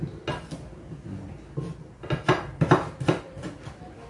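Kitchen knife chopping a red onion on a wooden cutting board: a few sharp knife strikes on the board early, then a quicker run of strikes in the second half.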